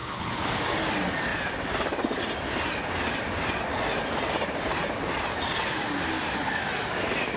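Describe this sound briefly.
TGV high-speed train approaching and passing at speed.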